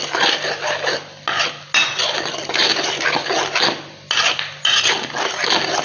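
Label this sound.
spatula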